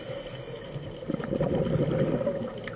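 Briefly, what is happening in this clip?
Scuba regulator breathing underwater.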